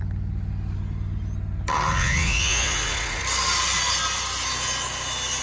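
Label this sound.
power saw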